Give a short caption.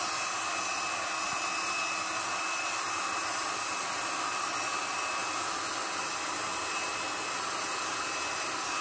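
Black+Decker heat gun running steadily, its fan blowing hot air with a faint steady whine, as it melts the wax cappings off a frame of sealed honeycomb.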